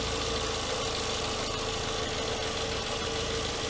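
Renault Logan's 1.6-litre eight-valve K7M petrol engine idling steadily, heard close up in the open engine bay, with a steady whine over the running.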